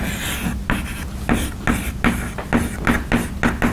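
Chalk writing on a blackboard: a series of about ten sharp, irregular taps and short strokes of the chalk against the board.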